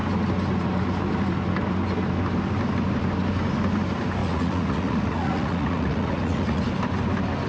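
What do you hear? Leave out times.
Caterpillar 345C L hydraulic excavator at work, its large diesel engine running under load with a steady low drone while it digs and loads, together with the engines of the other heavy machines close by. A few faint knocks of the bucket and gear sound over the drone.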